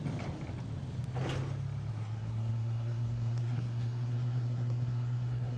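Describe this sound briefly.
Miniature ride-on train's engine running steadily with a low hum as the train travels.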